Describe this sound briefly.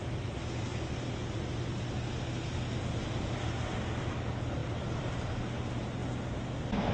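Heavy rain pouring down, a steady hiss, with cars driving through it on a wet road and a low hum of passing engines.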